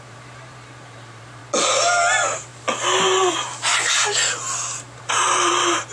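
A man's loud, wordless excited shrieks in about five bursts, starting about two seconds in after quiet room tone.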